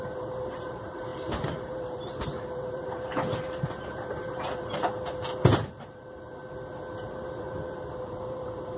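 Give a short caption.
A steady, even hum on one constant pitch.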